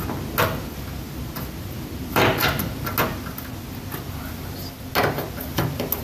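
A handful of irregular sharp clicks and knocks from the upper engine cowling of a Cessna 177RG being handled and worked loose from its quarter-turn fasteners, over a low steady rumble.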